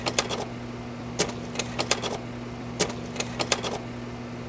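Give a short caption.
A machine running with a steady low hum and a regular rattle of sharp clicks: one click.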